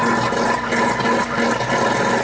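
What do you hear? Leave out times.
Flotec submersible sump pump running with its float lever held up by hand.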